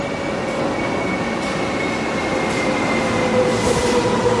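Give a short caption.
New York City subway train pulling into a station, growing louder as it nears. Its electric motors give a whine that falls slowly in pitch as the train brakes, over the rumble and clicking of wheels on the rails.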